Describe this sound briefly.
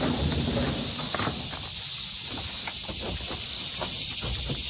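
Dry dead leaves and forest litter rustling and crackling as they are scooped up by hand from an old pickup bed.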